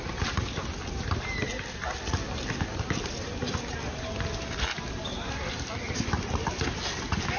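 Basketball bouncing on an asphalt court and players' sneakers running, heard as sharp, irregularly spaced thuds.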